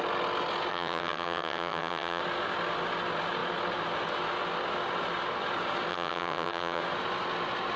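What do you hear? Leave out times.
Lucas horizontal boring mill face-milling a heat exchanger plate on its final finishing pass: a steady machining whir with held tones.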